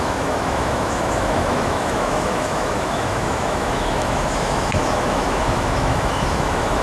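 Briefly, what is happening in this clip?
Steady outdoor background noise, with faint high chirps now and then and four sharp clicks spread through it.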